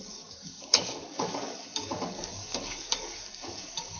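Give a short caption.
A metal spatula scraping and clicking against a metal kadhai as chopped onions are stirred, with the onions frying in oil with a steady sizzle.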